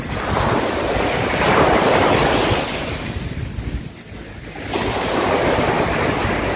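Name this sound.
ocean waves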